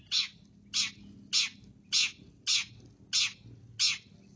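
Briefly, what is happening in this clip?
Long-tailed shrike calling.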